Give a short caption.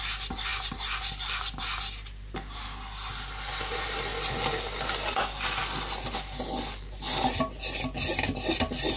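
Leather gloves rubbing over an aluminium drink can.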